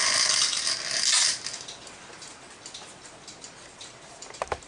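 Cuckoo clock weight chain rattling as it is pulled through the case and over the movement, with a sharp clink about one and a half seconds in. Two soft knocks follow near the end.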